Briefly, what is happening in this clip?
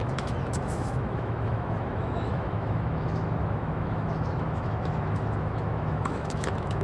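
Tennis court ambience: a steady crowd murmur with scattered sharp knocks.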